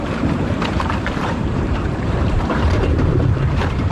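Wind buffeting the microphone on a small boat at sea. About two and a half seconds in, a boat engine's low, steady running sound comes up under the wind.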